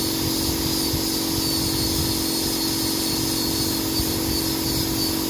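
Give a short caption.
Dental drill (high-speed handpiece) running steadily against a tooth, a thin, slightly wavering high whine with the hiss of its air and water spray over a steady low hum, as the tooth is ground down for a porcelain crown.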